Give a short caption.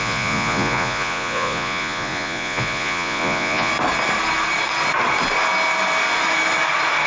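Vacuum cleaner motor running steadily with a whining hum.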